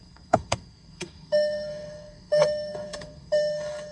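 A few sharp clicks as the ignition is switched on, then the car's warning chime striking about once a second, three times, each ding fading away.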